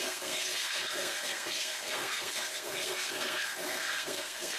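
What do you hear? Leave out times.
Can of air duster spraying continuously: a long hiss broken by irregular spits and sputters.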